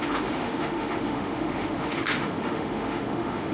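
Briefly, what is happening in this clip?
Light clicks and taps of a ping-pong ball and shelties' paws on tatami as the dogs scramble after the ball, coming in irregular clusters.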